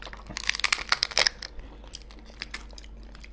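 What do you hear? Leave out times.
Cooked lobster shell being cracked and peeled apart by hand close to the microphone.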